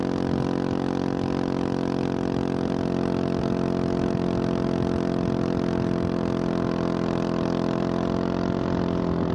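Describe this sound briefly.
2021 Husqvarna 701 Supermoto's single-cylinder four-stroke engine, fitted with a Wings exhaust, running at a steady cruise while riding.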